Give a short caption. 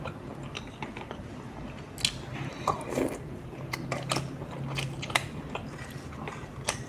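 A child eating chicken noodles close to the microphone: chewing and slurping, with scattered sharp, wet mouth clicks.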